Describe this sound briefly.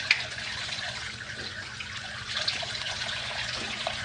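Tap water running into a plastic basin as hands rinse raw pork slices.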